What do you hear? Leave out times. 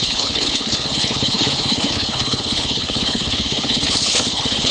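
Off-road dirt bike engine running as the bike rides a rough, rocky trail, its pitch rising and falling with the throttle, with scattered knocks and clatter.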